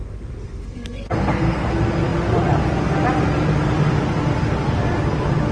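Low, steady rumble of a car cabin on the move. About a second in it cuts off abruptly and is replaced by louder, even background noise with faint tones.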